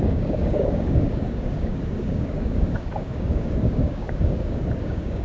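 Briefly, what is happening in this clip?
Low, steady rumbling of wind buffeting the microphone and water against a boat's hull, with faint scattered small ticks.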